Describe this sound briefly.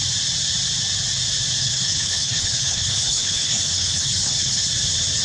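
Steady high-pitched chorus of insects in tropical forest, unchanging throughout, over a low steady rumble.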